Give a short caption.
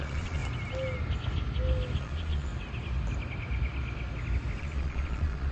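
Outdoor garden ambience: insects chirping in rapid pulsed trills.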